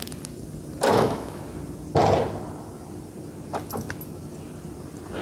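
A door banging twice, two thuds about a second apart, each with a short fading tail.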